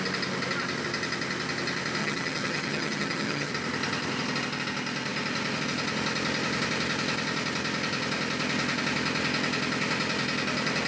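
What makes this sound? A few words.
scooter engine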